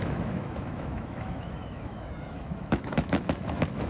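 Aerial fireworks bursting: a continuous low rumble of exploding shells, then a quick run of about six sharp bangs about three seconds in.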